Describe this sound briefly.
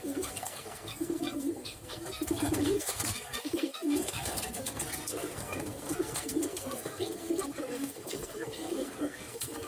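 A flock of domestic pigeons cooing, many low coos overlapping without a break, with scattered sharp clicks.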